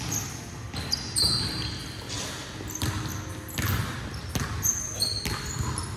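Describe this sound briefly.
Basketball bouncing on a hardwood gym floor, with many short high-pitched sneaker squeaks as players cut and stop, all ringing in a large hall.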